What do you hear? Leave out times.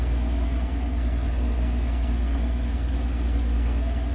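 1950 Dodge Power Wagon engine idling steadily, heard from inside the cab.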